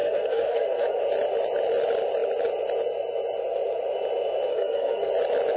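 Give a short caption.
Steady static hiss from an amateur radio transceiver's speaker with the squelch open and no station coming through: receiver noise while tuned and waiting for the ISS signal.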